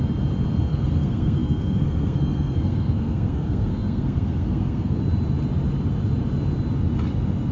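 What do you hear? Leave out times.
Airbus A330-300 cabin noise heard beside the engine: a steady engine and airflow rumble on final approach, with faint whines sinking in pitch.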